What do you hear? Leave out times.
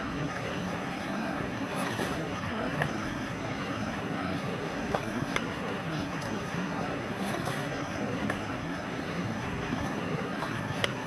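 Steady rushing of river rapids, with a few faint ticks scattered through.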